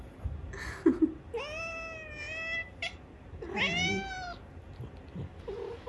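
Domestic cat meowing insistently for food, two long calls about one and a half and three and a half seconds in, the second rising then falling. A short low sound comes about half a second in, and a few faint small calls come near the end.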